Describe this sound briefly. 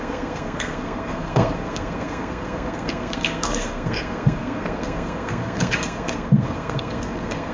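Fork and spoon clinking and scraping against a plate now and then while a person eats fried fish and rice with mouth sounds of chewing, over a steady background hiss.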